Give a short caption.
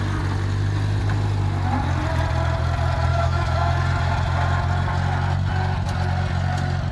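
A 1948 Farmall Cub's four-cylinder flathead engine running steadily as the tractor drives along.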